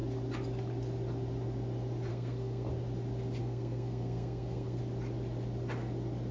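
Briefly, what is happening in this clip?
Steady low hum with a few short knocks as steel square tubing is handled and fitted.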